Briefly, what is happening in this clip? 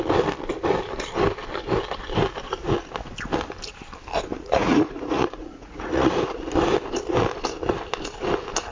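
Close-up crunching and chewing of frosty ice pieces being bitten and ground between the teeth: a dense run of crisp crunches with a few short pauses between bites.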